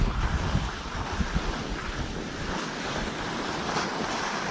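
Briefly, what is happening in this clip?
Wind rumbling on a GoPro's microphone, mixed with the hiss and scrape of skis sliding over chopped-up snow.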